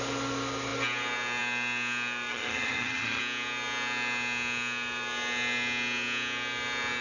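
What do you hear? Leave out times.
Tormach 1100M CNC mill spindle and end mill cutting a circular pocket into a metal plate.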